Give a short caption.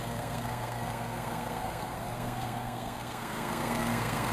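Briggs & Stratton engine of a remote-controlled rubber-tracked mower running steadily while the machine drives down a dirt slope. It grows louder as the mower approaches.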